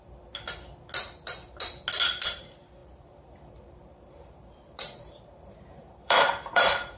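Metal spoon clinking and scraping against a ricotta tub and a glass baking dish while ricotta is scooped out and spread: a quick run of about six clinks in the first few seconds, one more about five seconds in, and two close together near the end.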